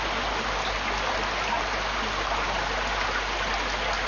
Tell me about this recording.
streams, Small streams, Zoom H6 XY